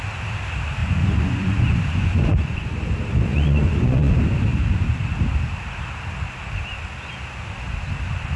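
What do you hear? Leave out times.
Low outdoor rumbling.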